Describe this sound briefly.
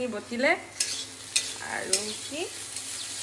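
Food sizzling as it fries in a pan and is stirred, with several short squeaky glides over the sizzle.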